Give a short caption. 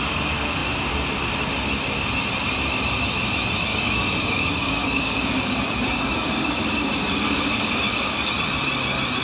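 Electric multiple units at a platform: a Southeastern Class 375 Electrostar pulling away, its traction motor whine rising in pitch, while a Thameslink Class 700 Desiro City runs in alongside and slows to a stop, its motor tones falling.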